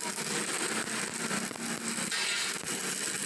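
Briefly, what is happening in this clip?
Stick (shielded metal arc) welding on a broken steel truck rear axle: the arc crackles steadily with a dense stream of fast pops.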